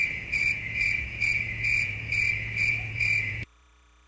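A cricket chirping steadily, about three short high chirps a second, over a faint low hum; the sound cuts off suddenly near the end.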